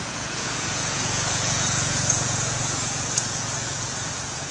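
Low rumble of a motor vehicle passing in the distance, swelling about one and a half seconds in and fading again over steady outdoor background noise.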